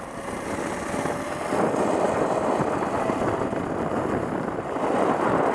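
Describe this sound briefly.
Zip-line trolley pulleys running fast along the steel cable, a steady rushing whir mixed with wind on the microphone.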